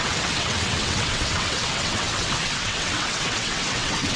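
Heavy rain pouring down steadily as a dense, even hiss.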